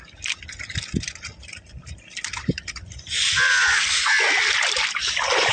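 Water sloshing and splashing against the hull of a small fishing boat, quiet at first with a few faint knocks, then a steady wash of water noise from about halfway.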